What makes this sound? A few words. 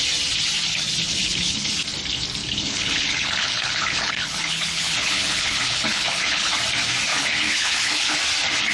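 frying food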